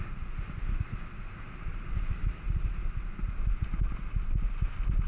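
Mountain bike riding over a rough dirt trail: wind buffeting the microphone, tyres rolling on loose gravel, and frequent low knocks as the bike jolts over bumps and rocks.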